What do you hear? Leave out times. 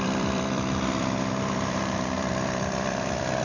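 Old tractor's engine working hard under load as it drags a weight-transfer pulling sled, holding a steady note.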